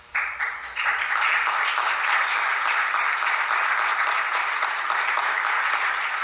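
Audience applauding, starting suddenly about half a second in, holding steady and dying away near the end.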